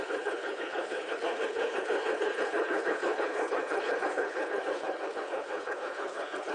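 LGB garden-scale model freight train running past on outdoor track: a steady motor-and-wheel whirr with rapid, even clicking as the wheels roll over rail joints and points.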